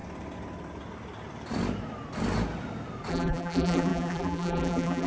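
Detroit diesel truck engine, being built for about 1,000 horsepower, idling steadily and then, about one and a half seconds in, revved in a run of quick throttle blips, five or six in the last four seconds. A high whistle falls away after some of the blips.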